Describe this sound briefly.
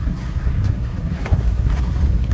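Toyota Land Cruiser engine running at low speed, heard from inside the cabin as a steady low drone. The body knocks and rattles now and then as it crawls over rough, rocky ground.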